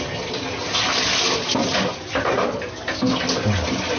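Water splashing and wet scrubbing on ceramic bathroom tiles, in irregular swishes with a few sharp knocks.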